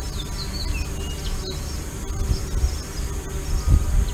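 Outdoor ambience: a low rumble of wind on the microphone that swells a few times, with faint short high chirps from small birds in the first part.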